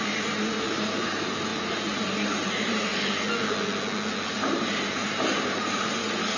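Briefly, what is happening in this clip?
A steady, even hiss of background noise with a low hum underneath, unchanging throughout.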